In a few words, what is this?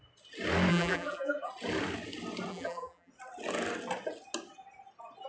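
sewing machine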